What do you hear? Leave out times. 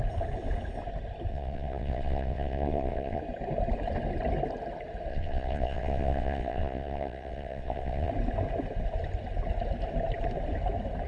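Steady underwater rumble and gurgling of air bubbles streaming from divers' scuba gear and an air-fed diving helmet, heard through a submerged camera.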